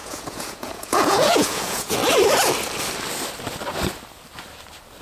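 Sleeping bag zipper pulled open in two long rasping strokes, about a second apart, followed by a single sharp click about four seconds in.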